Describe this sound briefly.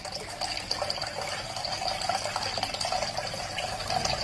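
Homemade tabletop waterfall fountain running.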